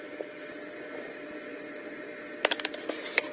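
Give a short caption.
Hands setting items into clear plastic organisers: an irregular run of light clicks and taps, such as eggs set one by one into a plastic egg tray, over a steady faint hum.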